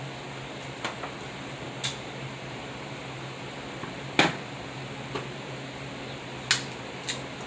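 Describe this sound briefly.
Snow crab legs being eaten by hand: about six sharp, short clicks and cracks of shell and mouth sounds.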